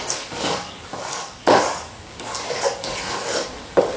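Hand mixing a wet, sticky sourdough dough in a stainless steel bowl: irregular soft squelching and scraping, with a sharp knock about one and a half seconds in and another at the end.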